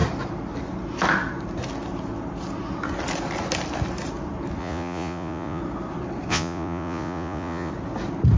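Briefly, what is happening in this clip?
Cardboard box and plastic bags being handled and unpacked: irregular crinkling and rustling of plastic, with scattered taps and knocks as parts are set down.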